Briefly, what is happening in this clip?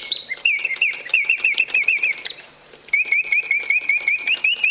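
Antique French Bontems singing-bird automaton: its bellows-blown piston whistle plays repeated warbled birdsong phrases of rising chirps, trills and falling glides.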